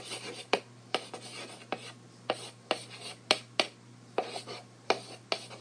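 Chalk writing on a blackboard: short scratchy strokes with sharp taps from the chalk every half second or so.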